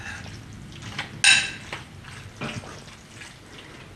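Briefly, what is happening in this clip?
A spoon clinking and scraping against a ceramic casserole dish as a noodle chicken casserole is stirred.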